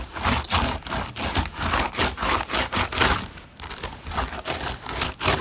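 White slime being kneaded and pressed by hand on a tabletop: a quick, irregular run of sticky crackles and pops that starts just after the beginning.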